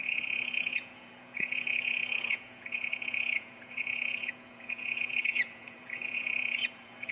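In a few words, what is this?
animal call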